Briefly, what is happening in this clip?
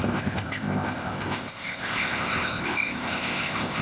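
Hitachi hydraulic crawler excavator working in sand: its diesel engine runs steadily under load as the arm digs, swings and dumps, with a high metallic hiss and squeal over the engine hum.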